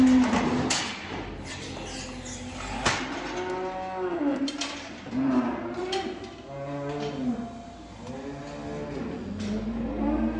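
Dairy cattle mooing: a series of long calls that rise and fall in pitch, starting abruptly a moment in, with a few sharp knocks between them.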